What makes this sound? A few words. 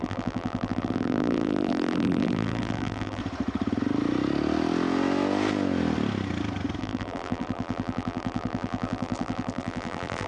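motorcycle engine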